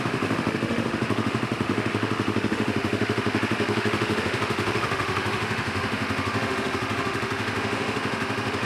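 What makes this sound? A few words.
motorcycle engine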